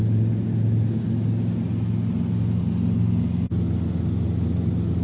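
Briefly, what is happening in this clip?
Light two-bladed helicopter running at flight power, heard from inside the cabin: a steady, loud engine and rotor drone with a low pulsing beat, shifting abruptly in tone a few times.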